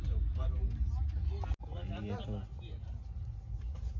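Steady low rumble inside a train coach, with people's voices talking over it. The sound drops out abruptly for an instant about two seconds in, then goes on a little quieter.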